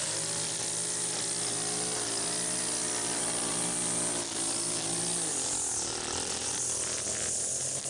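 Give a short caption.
Gas string trimmer engine running hard while trimming grass, its pitch rising and falling as the throttle is worked.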